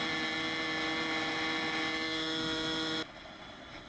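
Puch Magnum moped's single-cylinder two-stroke ZA50 engine running at a steady high pitch while cruising, with wind and road noise. About three seconds in, it cuts off suddenly to a much quieter background.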